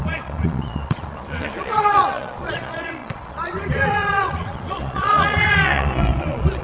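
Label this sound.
shouting players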